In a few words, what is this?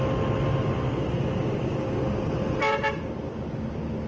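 road traffic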